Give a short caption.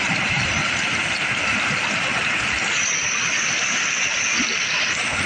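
Whitewater rushing steadily through a river wave, loud and close.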